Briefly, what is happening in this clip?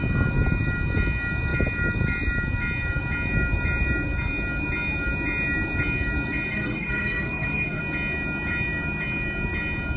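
Level-crossing warning bell ringing in a quick, even, repeating pattern throughout, over the low rumble of an ION light rail vehicle (Bombardier Flexity Freedom) rolling past on the tracks.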